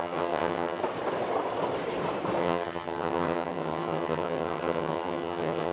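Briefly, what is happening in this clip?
Narrow-gauge train carriages running along the track, heard from on board: a steady rumble with wheel clatter over the rail joints.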